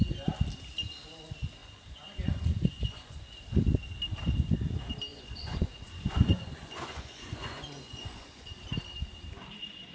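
Muffled hoofbeats of a horse cantering on sand arena footing, irregular low thumps that come and go, under a faint steady high-pitched tone.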